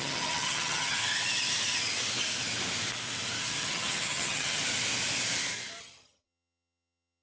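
Radio-controlled monster trucks running on a dirt track: a steady hiss of motors and tyres, with a faint rising whine about half a second in. It fades in at the start and fades out about five and a half seconds in.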